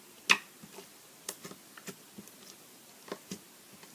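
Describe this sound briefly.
Homemade glue-and-borax slime being poked and squeezed by fingers on a table, giving off faint, irregular clicks and little ticks.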